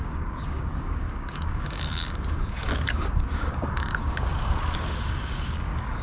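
Fishing reel being wound, its mechanism giving irregular clicks and short scrapes over a steady low rumble.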